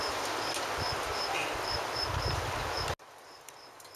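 Wind buffeting the microphone, with a cricket chirping steadily at about four chirps a second. About three seconds in, the wind noise cuts off abruptly and the cricket chirps carry on more faintly.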